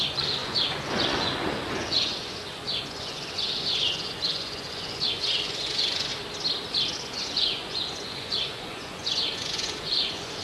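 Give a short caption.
A tram's electric traction motors whining up in pitch as it pulls away, over a low steady rumble, with small birds chirping throughout.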